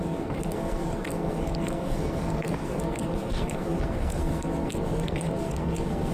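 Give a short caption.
A cat licking repeatedly.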